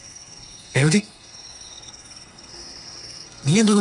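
Crickets chirping in a steady, high, rapidly pulsing trill. Over it, a man's voice calls "Hello?" at the start, about a second in, and twice near the end.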